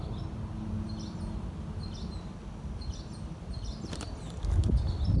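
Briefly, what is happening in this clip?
Outdoor hillside ambience: faint bird chirps over a low rumble and hum.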